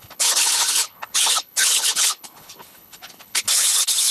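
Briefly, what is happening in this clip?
Electric welding arc on a steel motorcycle frame, finish-welding the tank-mount bungs: a steady buzzing hum laid down in a string of short runs, with brief breaks and loud sizzling bursts between them.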